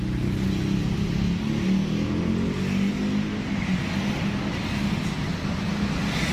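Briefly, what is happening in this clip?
A steady, loud, low motor hum holds at a nearly constant pitch throughout.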